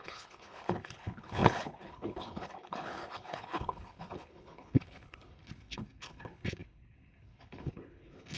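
Sealed foil trading-card packs crinkling and rustling as a stack of them is pulled from the box and shuffled in the hands, loudest in the first few seconds. This is followed by quieter handling and a few light taps as the packs are set down on the table.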